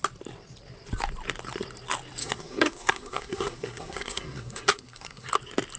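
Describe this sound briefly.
A piece of baked clay pot being bitten and chewed: many sharp, crisp crunches in quick succession, over a steady low hum.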